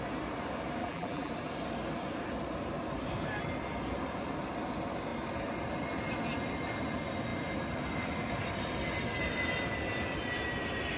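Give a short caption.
F-35 Lightning II jets' Pratt & Whitney F135 turbofan engines running at ground idle: a loud, steady jet roar with a constant whine.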